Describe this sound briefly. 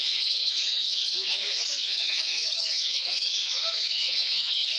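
Many caged songbirds singing at once, a dense unbroken tangle of quick high chirps, whistles and trills, with oriental magpie-robins (kacer) among them.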